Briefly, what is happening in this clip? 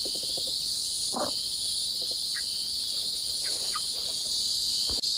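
Steady high-pitched drone of an insect chorus, with a few short chicken clucks scattered through it.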